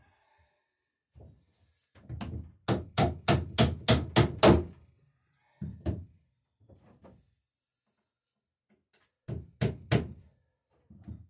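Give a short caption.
Hammer driving nails into the wooden rail of a dory.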